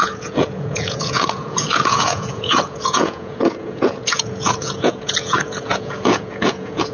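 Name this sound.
ice chewing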